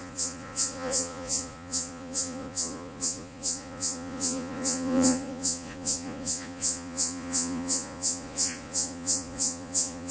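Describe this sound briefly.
Honeybees humming over an open hive, a low, wavering drone.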